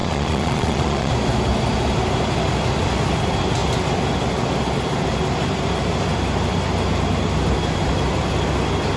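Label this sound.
diesel locomotive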